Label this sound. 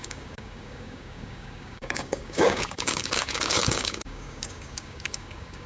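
packaging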